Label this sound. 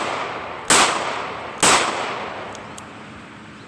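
revolver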